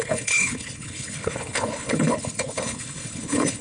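Irregular metallic clinks and knocks, the sharpest and highest-pitched about half a second in, with no engine running.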